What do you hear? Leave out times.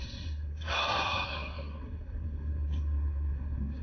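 A man's breathy exhales while sipping coffee from a cup.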